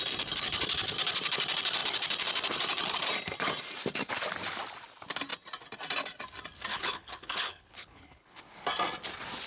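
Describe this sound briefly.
Hands scraping and packing wet slush into the gaps between blocks of lake ice.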